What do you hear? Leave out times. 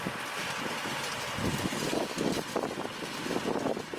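Tractor engine running steadily while it pulls a hay rake through cut hay, raking it into rows, with uneven buffeting over the steady engine note.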